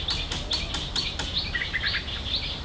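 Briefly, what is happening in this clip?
High chirping chorus of jungle wildlife.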